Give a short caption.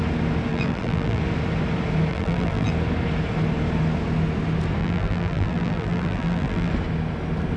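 2014 Bobcat S530 skid steer's diesel engine running steadily under way.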